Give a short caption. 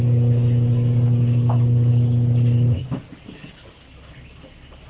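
Steady low electrical hum from the electric cooktop heating a boiling pot.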